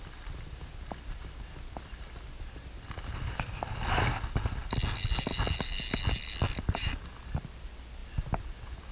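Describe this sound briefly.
Click-and-pawl fly reel ratcheting as line runs through it, in three spells.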